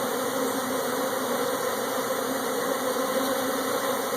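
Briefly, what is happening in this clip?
Steady hum of honey bees flying around the hives, even and unbroken.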